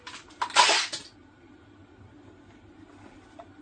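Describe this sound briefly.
Cordless drill-driver with a T10 security Torx bit running in many short bursts, backing the screws out of a DeWalt tool battery pack's plastic case.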